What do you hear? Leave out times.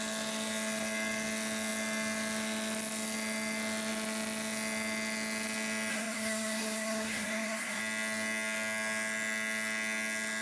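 Thickness planer running with a steady motor hum, planing a thin wooden board to thickness.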